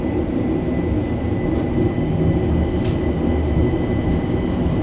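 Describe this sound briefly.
Stadler Citylink tram-train heard from inside the passenger car as it pulls away and runs along the line: a steady rumble of running gear and motors.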